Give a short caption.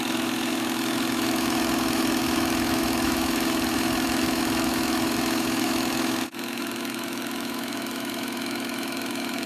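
Bell & Howell 253A 8mm film projector running, a steady motor hum with film passing through the sprockets.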